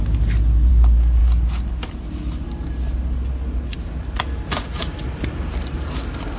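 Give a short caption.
Shipping parcel being torn open by hand.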